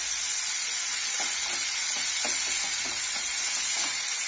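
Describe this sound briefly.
Chopped onions, green chillies and tomatoes sizzling in oil in a nonstick kadai.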